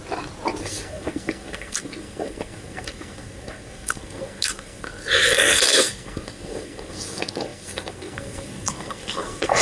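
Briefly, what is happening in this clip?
Close-up mouth sounds of a man eating rice and meat with his hand: chewing and lip smacking, with scattered sharp clicks and a few louder short bursts.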